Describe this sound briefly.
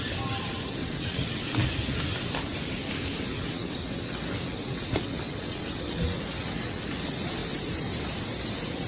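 Steady insect chorus, a dense high-pitched trilling of crickets that never lets up, with a few faint short calls now and then.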